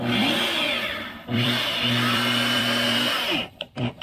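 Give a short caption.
Corded electric drill driving square-drive wood screws into a boat's wooden seat.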